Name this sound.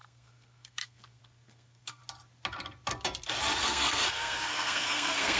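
drill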